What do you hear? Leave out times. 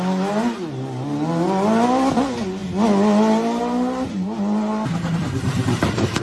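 Rally car engines revving hard on a stage, the pitch swooping up and down over and over with throttle and gear changes.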